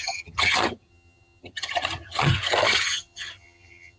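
A trading card pack's wrapper being torn open and crinkled by hand, in a few short bursts of rustling with a thump about two and a half seconds in.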